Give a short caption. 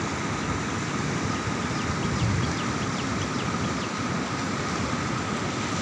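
Swollen river in flood, muddy water rushing fast over its bed with a steady rushing noise.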